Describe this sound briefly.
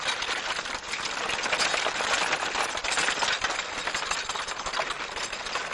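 Wooden horse-drawn cart rattling and clattering as it rolls away along the village road, a loud steady clatter of many small knocks.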